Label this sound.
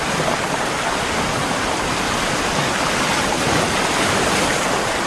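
ocean waves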